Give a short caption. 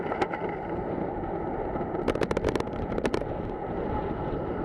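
Wind noise on the microphone of a bicycle-mounted camera while riding along a road, a steady rumbling hiss.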